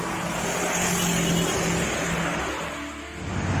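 Road traffic going by at the roadside: trucks and motorcycles passing with a steady engine hum that is strongest about a second in and fades off before speech begins at the end.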